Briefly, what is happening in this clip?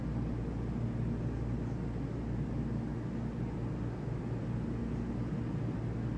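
Taiwan Railway EMU3000 electric train standing at an underground platform.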